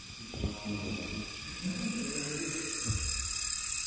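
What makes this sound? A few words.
model airplane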